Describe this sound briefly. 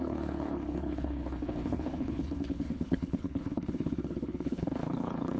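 125cc motorcycle engine running through a newly fitted aftermarket exhaust while riding.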